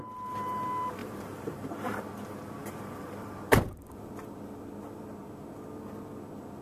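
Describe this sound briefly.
Steady hum of a car idling, heard from inside the cabin.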